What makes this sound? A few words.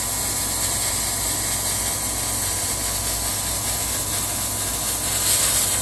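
welder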